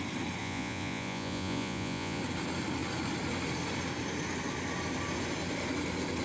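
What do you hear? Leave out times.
Kubota rice combine harvesters running while harvesting: first a steady diesel engine drone from a combine some way off.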